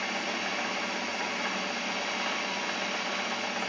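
Wood lathe running steadily, its motor giving a constant high whine over a broad machine hum.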